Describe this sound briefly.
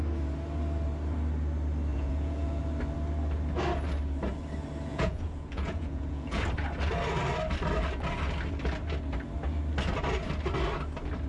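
Bobcat E45 mini excavator's diesel engine running.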